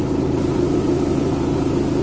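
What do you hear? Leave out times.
Car engine idling steadily at about 850 rpm while it warms up after a cold start, the idle speed slowly settling down; heard from inside the cabin as a steady low hum.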